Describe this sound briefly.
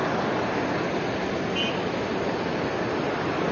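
The Beas River rushing: a steady, even wash of fast-flowing water.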